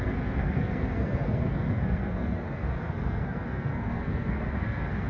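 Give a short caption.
Steady rumble of distant jet airliners taxiing, with wind buffeting the microphone.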